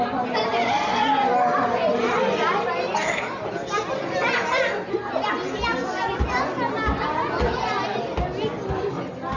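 Many children's voices chattering and talking over one another in a large, echoing hall, with a few brief low thumps in the second half.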